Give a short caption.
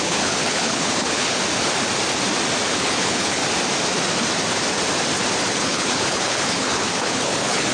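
Steady rush of a rocky river flowing over rapids, an even noise of water without breaks.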